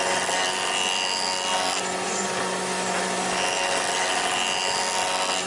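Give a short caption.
Wood lathe running with a steady motor hum while a turning tool cuts and scrapes a spinning wooden blank.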